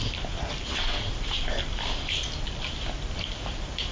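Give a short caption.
A Doberman Pinscher licking and nibbling at her own coat as she grooms herself: faint, irregular wet smacks and small clicks.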